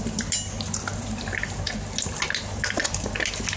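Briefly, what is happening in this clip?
Wet dog food being squeezed and scraped out of a pouch into a stainless steel bowl: many small clinks and scrapes against the metal bowl, over a steady low hum.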